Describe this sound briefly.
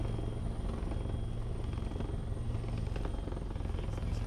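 Bell 412 helicopter in steady cruise flight: a constant heavy rotor drone with a thin, high turbine whine above it that wavers slightly in pitch.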